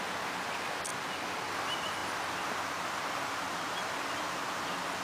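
Steady outdoor background hiss, as of air moving through trees, with one faint click about half a second in.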